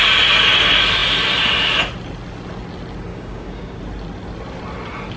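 A person blowing out a big hit of e-cigarette vapour: a breathy hiss lasting about two seconds, then quiet room tone.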